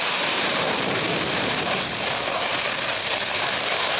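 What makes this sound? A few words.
jet engine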